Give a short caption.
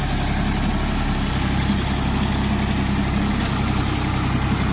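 John Deere 5045D tractor's three-cylinder diesel engine running steadily under load, driving a Maschio puddling rotary tiller through a flooded paddy field.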